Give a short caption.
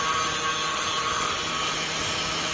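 A few sharp taps.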